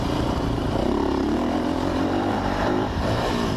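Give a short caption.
Motocross dirt bike engine, heard from on the bike itself, revving hard under racing load, its pitch climbing and dropping again and again as the throttle is worked.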